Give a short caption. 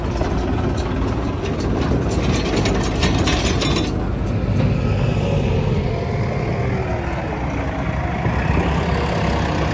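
Diesel tractor engines running under load as tractors pull trailers over a gravel track.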